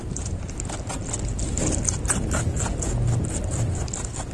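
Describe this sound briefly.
Rabbits chewing shredded cabbage leaves: a quick, uneven run of faint, crisp crunching clicks.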